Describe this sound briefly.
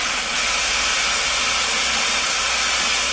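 Steam traction engine hissing steadily.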